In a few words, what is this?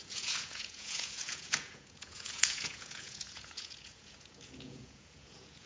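slime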